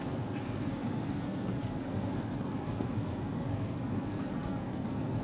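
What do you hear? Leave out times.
Steady low rumble of road noise inside a Kia's cabin while cruising at highway speed.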